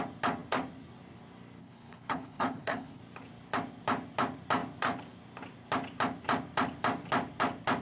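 Hammer driving a long nail into a wooden strip, sharp blows at about three half a second in short runs with brief pauses between them, the last run the longest.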